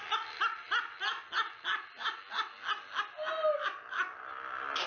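Women laughing hard together: a rapid run of 'ha-ha-ha' pulses, about four a second, that gives way to a longer drawn-out laughing note about four seconds in.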